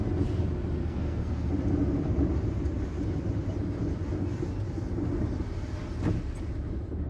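Truck cab interior while driving: the engine and road noise make a steady low rumble. A single short knock comes about six seconds in.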